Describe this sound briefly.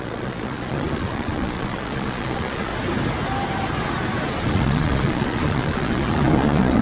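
Heavy tropical rainstorm: rain pouring steadily.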